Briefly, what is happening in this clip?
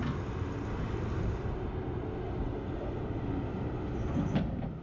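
Cat 312B tracked excavator running steadily, its diesel engine working with the clatter of the steel tracks as it moves. A few sharp metal knocks come through.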